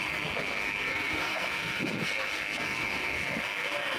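Electric hair clippers running with a steady buzz as they cut short hair at the nape.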